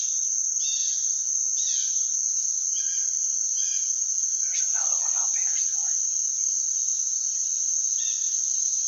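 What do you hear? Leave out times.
Steady high-pitched drone of insects singing in the forest canopy.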